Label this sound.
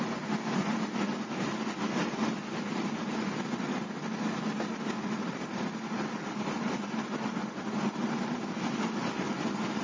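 car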